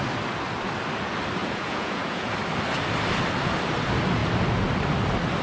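Strong gusty wind blowing over the microphone, mixed with sea surf washing on the shore: a steady rushing noise that swells a little about two-thirds of the way through.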